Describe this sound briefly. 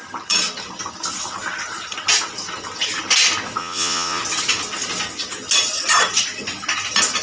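Metal spatula clinking and scraping against a metal pan while stirring a simmering curry. About seven sharp, irregularly spaced clinks sound over a steady hiss from the simmering gravy.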